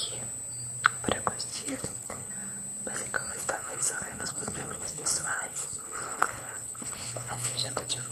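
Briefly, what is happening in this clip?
A woman whispering close to the microphone, with many short, sharp mouth clicks and lip sounds between the whispered words.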